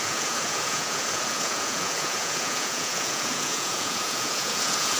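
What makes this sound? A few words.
stream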